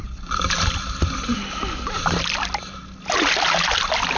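A barramundi thrashing and splashing in shallow water at the pond's edge as it is grabbed by hand, with a loud burst of heavy splashing from a little past three seconds in.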